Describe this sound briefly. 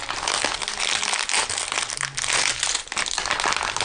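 Plastic packaging bag of a Daiso Petit Block kit crinkling and rustling continuously as it is opened and handled, with the inner bag and instruction sheet pulled out.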